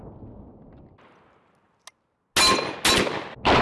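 The echo of a 12 gauge shotgun shot dies away, then a J.C. Higgins Model 60 semi-automatic 12 gauge shotgun fires three quick shots about half a second apart. Steel targets ring after the shots.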